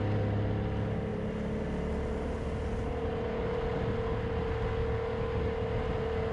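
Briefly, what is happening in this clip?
Outboard motor of a small boat running steadily under way, a constant engine hum with the rush of water and wind.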